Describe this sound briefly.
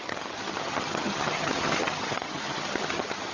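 Steady rain falling on rainforest foliage, an even hiss with scattered sharp clicks of drops.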